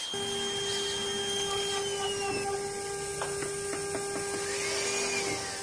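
CNC router spindle running with its bit cutting into a wooden door panel: a steady machine whine with a few short clicks near the middle.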